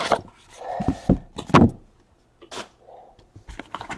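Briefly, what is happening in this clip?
Cardboard trading-card boxes being handled and opened: scraping and sliding of cardboard, with a few sharp knocks as boxes are set down.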